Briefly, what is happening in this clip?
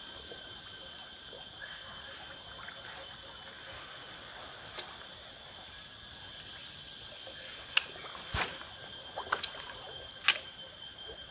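Steady high-pitched drone of swamp-forest insects.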